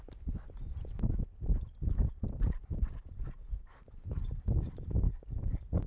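A running dog's footfalls and body jolts picked up through a camera harness on its back, giving a rhythmic run of low thuds.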